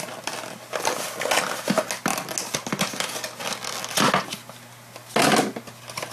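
Cardboard trading-card hobby box being torn apart by hand: a run of short, irregular rips and crinkles, with a few louder tears about halfway through and near the end.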